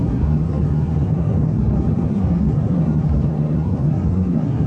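Steady low machine hum.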